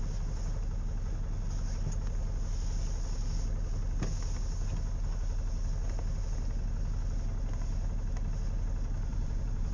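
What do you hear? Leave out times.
Side-by-side UTV engine idling steadily while the vehicle sits stationary.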